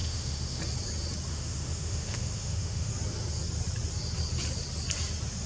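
Steady high-pitched chirring of an insect chorus over a low steady rumble, with a few faint clicks.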